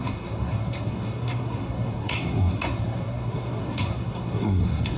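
Cayenne pepper shaker being shaken and handled: a few sharp, separate clicks and taps spread over several seconds, over a faint steady hum.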